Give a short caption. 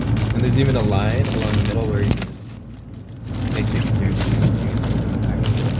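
Thin plastic magazine sleeve crinkling and crackling close to the microphone as it is cut open and pulled off, with two short pauses. A steady low hum runs underneath.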